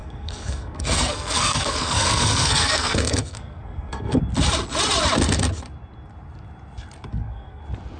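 Cordless driver sinking self-drilling roofing screws into a sheet-metal roof plate, running twice: once for about two seconds starting about half a second in, then again for about a second and a half, its motor pitch rising and falling as the screw bites.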